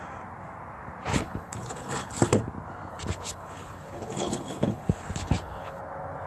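Footsteps and shoe scuffs on a hard floor, heard as irregular sharp clicks and knocks, with a few handling scrapes.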